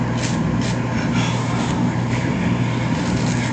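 A steady low hum, with a few faint, brief strokes of a hairbrush being pulled through hair.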